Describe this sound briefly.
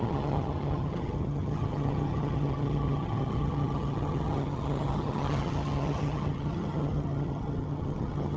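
Motorcycle engine running steadily under load on an uphill ride, heard through the steady rush of wind on the camera's microphone.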